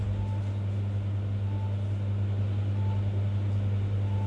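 Steady low electrical hum, with a faint short beep repeating about every 1.3 seconds and a single click right at the start.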